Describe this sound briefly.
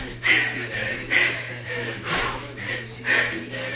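A man breathing hard and fast.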